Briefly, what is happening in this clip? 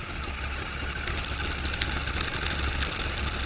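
Onboard sound of a New Bright Corvette RC car driving on a gravel track: its electric motor running and its tyres crunching over the loose stones, with a steady low rumble from the camera shaking on the body.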